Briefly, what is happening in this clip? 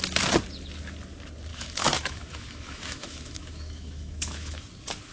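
Footsteps crunching through dry brush and fallen branches.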